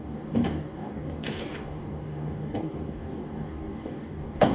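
Scrapes and clicks of metal parts being handled as a deck mounting clip is worked off a riding mower, a few short scrapes followed by a sharp clank near the end.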